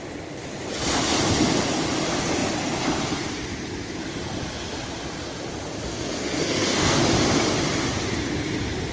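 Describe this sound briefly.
Small sea waves breaking and washing up a sandy shore.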